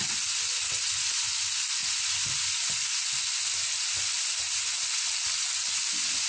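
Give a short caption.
Marinated chicken pieces sizzling steadily in hot oil in a nonstick frying pan, searing over fairly high heat until browned underneath.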